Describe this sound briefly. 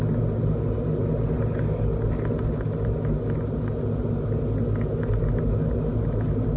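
Steady low rumble of a car driving, engine and road noise heard from inside the cabin, with faint light ticks scattered through it.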